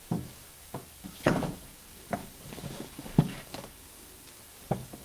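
A few irregular clicks and knocks, about six over five seconds, of a plastic draw ball being handled at a lectern close to the microphone.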